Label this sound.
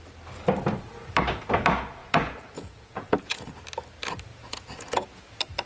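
hammer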